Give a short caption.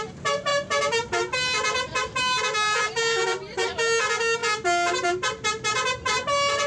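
A bus's 'telolet' multi-tone air horn playing a fast tune of short stepped notes, phrase after phrase with only brief gaps.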